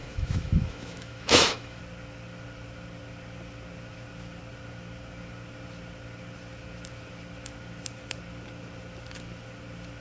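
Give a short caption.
A steady mechanical hum with several fixed pitches, like a fan or appliance running in the room.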